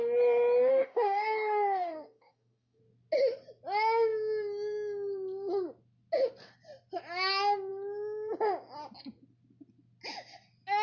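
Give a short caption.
A young child crying.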